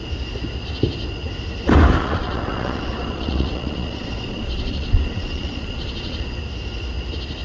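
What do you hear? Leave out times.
Aerial fireworks shells bursting overhead.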